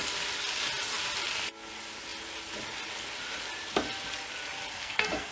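Sliced tomatoes, onions and green chillies sizzling steadily in hot oil in an enamelled pot, stirred with a wooden spatula that knocks and scrapes against the pot three times. The sizzle turns suddenly quieter about one and a half seconds in.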